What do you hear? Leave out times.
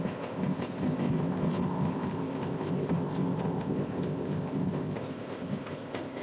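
Bombardier R62A subway car of the elevated 7 line heard from inside as it pulls out of a station and runs along the elevated track: a steady rumble with wheels clattering over the rail joints.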